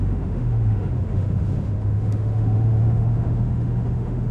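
Car running and rolling along, heard from inside the cabin: a steady low engine hum under road noise.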